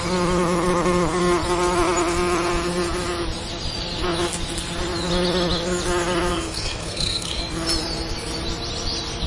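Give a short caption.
Bees buzzing, a wavering drone that swells and fades as they pass close, coming and going several times.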